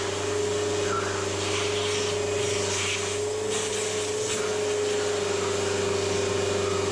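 Riccar 100 upright vacuum cleaner's motor running steadily, with a constant whine over a rushing of air.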